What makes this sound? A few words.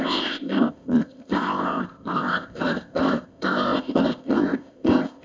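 babirusa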